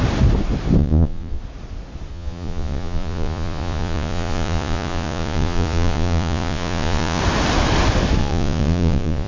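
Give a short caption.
Sea surf washing onto a sandy beach, a steady rushing hiss, with wind buffeting the microphone in a low rumble.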